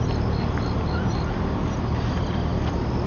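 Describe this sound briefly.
Insects calling.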